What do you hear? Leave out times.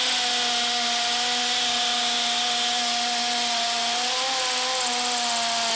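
A Bosch GSB 12V-30 12-volt cordless hammer drill runs in hammer mode, boring an 8 mm masonry bit into a concrete block: a steady motor tone over the noise of the hammer action. At its recommended maximum bit size the drill advances slowly.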